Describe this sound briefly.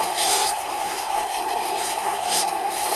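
Cloth rubbing a 3D-printed metal ring by hand.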